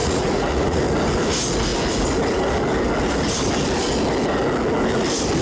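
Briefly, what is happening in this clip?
NYC Subway R32 train running past the platform at speed: a loud, steady rumble of wheels on rail.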